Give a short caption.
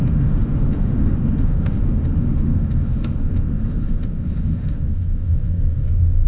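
Road noise from a vehicle driving, heard from inside the cab.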